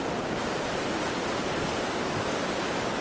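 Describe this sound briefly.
Steady rush of whitewater in a river rapid, with some wind noise on the microphone.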